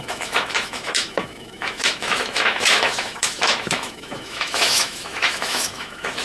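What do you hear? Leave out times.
A sheet of origami paper being folded and creased by hand for a preliminary base: repeated short rustles and crinkles, with a few brief pauses between folds.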